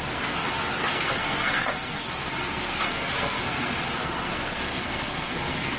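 Steady rumbling kitchen background noise, with a few faint light clicks of chopsticks against the plate as tempura is arranged, and a faint high whine in the middle.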